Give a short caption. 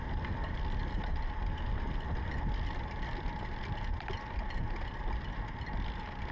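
Wind rumbling on the microphone of a camera moving along with a bicycle, with tyre noise on asphalt.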